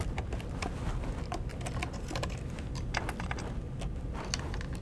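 Light, irregular clicks and taps of power wires and their insulated crimp connectors being handled and pushed onto the terminals of a toggle switch set in a clear acrylic frame.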